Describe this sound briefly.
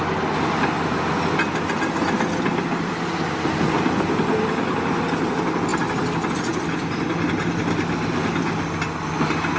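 Heavy diesel engine of earthmoving machinery running steadily, its pitch shifting slightly a couple of times.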